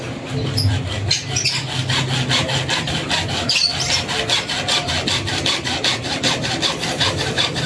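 A hand saw cutting through a PVC water pipe in quick, even back-and-forth strokes.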